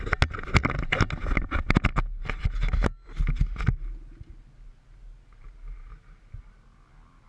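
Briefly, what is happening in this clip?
Close handling noise from an action camera held against a motocross helmet.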